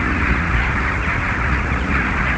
[Zoom H4n Pro] Sundown at the old airstrip in Oostakker/Lochristi. In the First World War, the Germans deposited tonnes of sand on the site to turn it into an airstrip. It was never used because the war ended, and now the sand is being mined. This created a large body of water, home to many birds.